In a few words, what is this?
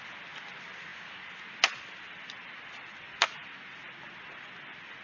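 splitting axe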